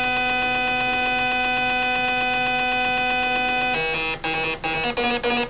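Electric buzzing and humming of a T gauge model train's magnetic PCB linear motor drive, a steady pitched buzz for about four seconds that then breaks into rapid pulsing.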